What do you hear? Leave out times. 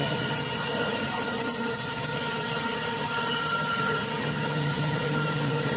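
CNC router spindle milling a carbon steel plate: a steady high whine of several held tones over the rough, even noise of the cutter working the steel.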